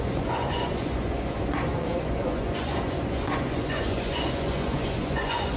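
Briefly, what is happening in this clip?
A knife blade knocking on a wooden board as a sheet of noodle dough is cut by hand: a few sharp taps, two of them louder, over a steady background hiss.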